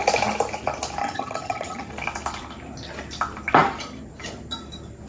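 Wire whisk scraping seasoned pan juices across an aluminium sheet pan while the juices trickle into a glass measuring cup, with faint ticks throughout and one sharp tap about three and a half seconds in.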